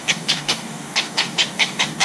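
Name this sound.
felting needle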